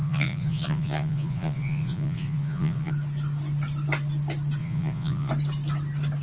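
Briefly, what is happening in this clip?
Chopsticks clicking against a plate and chewing while eating noodles.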